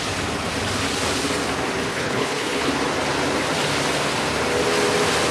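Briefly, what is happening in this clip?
Tohatsu 50 three-cylinder two-stroke outboard running in a test tank.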